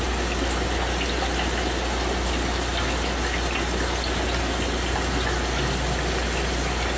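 Aquarium water running: a steady trickle and bubbling with scattered small drips over a constant low hum.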